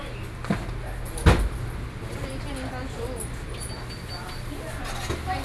Ln., Zhulin Rd., Yonghe Dist., New Taipei City - Checkout
Checkout, Sony PCM D50 + Soundman OKM II
29 September, ~13:00